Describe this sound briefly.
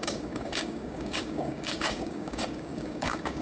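A machete striking a bamboo shoot: about a dozen sharp, irregularly spaced cuts.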